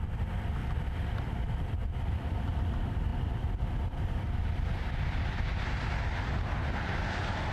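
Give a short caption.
Steady low rumble of wind on the microphone, with road vehicles passing.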